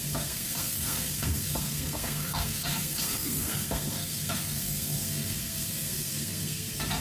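Food sizzling in a frying pan while it is stirred with a spatula, with frequent short scrapes and clicks of the utensil against the pan. A louder clatter comes near the end as the spatula is set down in the pan.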